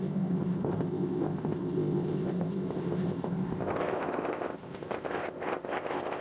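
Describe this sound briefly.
Boat engine running at a steady pitch under heavy wind buffeting on the microphone.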